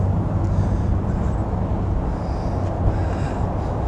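Steady low mechanical hum under outdoor background noise, even in level.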